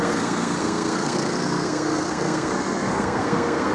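Road traffic passing close by: car engines humming steadily over tyre noise on the street.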